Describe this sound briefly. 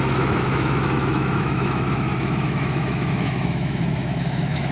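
John Deere 3020 tractor's four-cylinder engine running steadily while pulling a hay crimper.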